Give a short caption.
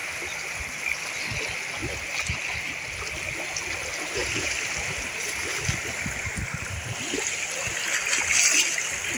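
Shallow mountain stream rippling and gurgling over gravel and stones where it runs into a lake, with small waves lapping at the shore.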